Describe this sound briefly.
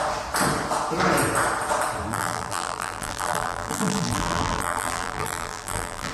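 Table tennis balls clicking in quick succession off bats and tables during rallies, with play at more than one table in the same hall.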